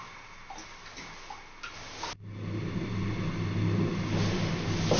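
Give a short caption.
Irregular metal clinks and scrapes of an adjustable wrench turning a new well-pump pressure switch onto its threaded pipe fitting.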